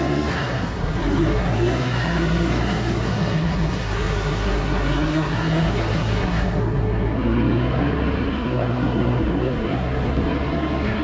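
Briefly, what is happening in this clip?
Yamaha Bravo snowmobile's two-stroke engine running under way.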